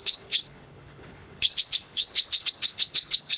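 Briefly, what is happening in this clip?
Female brown-throated sunbird (kolibri kelapa) singing.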